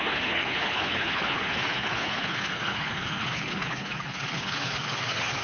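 Diesel locomotive's engine running steadily as the train approaches and passes close by, with a faint high whine rising in pitch from about halfway.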